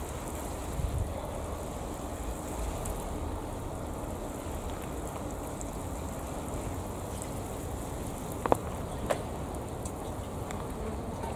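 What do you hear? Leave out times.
Water sprinkling from a watering can's rose onto soil and leaves, a steady rain-like patter.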